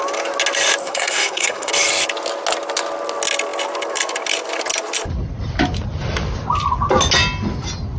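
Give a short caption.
Light metallic clicks and taps as the steel blades on a Craftsman T8100 mower deck are turned and handled by hand.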